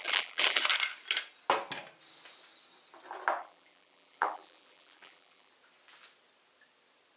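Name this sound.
water pouring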